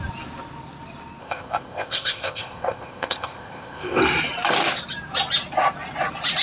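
Clinks, scrapes and rubbing of hands and tools working on a motorcycle front wheel, its tyre levered off the rim and the inner tube pulled out for puncture repair. The loudest is a short scrape nearly five seconds in, with quicker clicking after it.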